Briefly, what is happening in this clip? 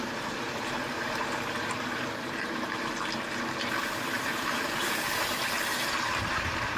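Heavy articulated truck reversing slowly: its diesel engine runs steadily at low revs, with a wet hiss from the tyres rolling over slushy ground.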